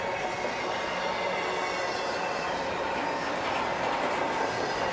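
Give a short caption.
Intermodal freight train of double-stack well cars rolling past close by: a steady rumble of steel wheels on rail, with faint steady squealing tones of the wheels over it.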